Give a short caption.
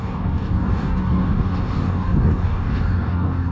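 Baitcasting reel's drag buzzing steadily as a hooked redfish runs and pulls line off against the bent rod.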